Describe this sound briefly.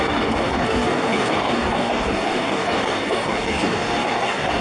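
Taiwan Railways EMU500-series electric multiple unit running through a station without stopping, its wheels clicking in a fast, uneven run over rail joints and points.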